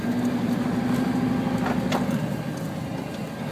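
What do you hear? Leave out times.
Engine and road noise from inside a moving vehicle's cab.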